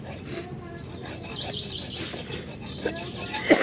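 Repeated hand-filing strokes, a file rasping on the spear's point as it is shaped by hand instead of with a grinder, with a louder burst of scraping noise near the end. Birds chirp in the background.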